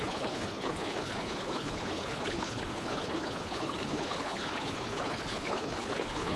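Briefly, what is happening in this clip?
River water rushing steadily over a rocky mountain streambed.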